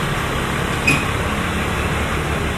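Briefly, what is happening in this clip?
Street ambience with a motor vehicle passing on the road.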